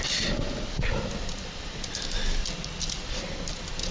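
Computer keyboard keys being typed in short, scattered runs of clicks, with a dull thump about a second in.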